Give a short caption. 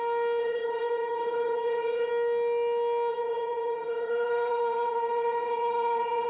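American Signal T-128 tornado siren sounding its alert signal: one steady, loud held pitch with many overtones.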